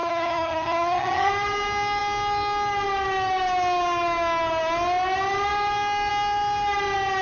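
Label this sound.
siren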